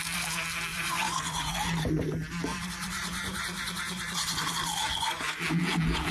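Electric toothbrush buzzing steadily as it scrubs across the teeth and tongue.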